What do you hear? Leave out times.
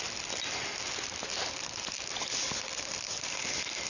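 Birch bark and small damp twigs burning in a small hobo stove, crackling with a steady stream of small irregular snaps and pops as the fire takes hold.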